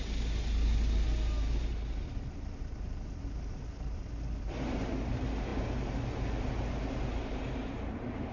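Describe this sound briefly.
Automatic car wash heard from inside the car: spinning red cloth brushes scrub and slap across the windows and body amid water spray.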